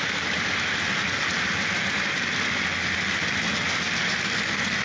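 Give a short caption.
Model double-stack intermodal container cars rolling past on the layout track.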